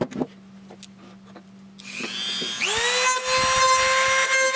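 Dremel rotary tool switched on about three seconds in, a whine that rises quickly as the motor spins up and then holds steady and high, ready to grind the wings off a metal airsoft magazine part. A few light handling clicks come first.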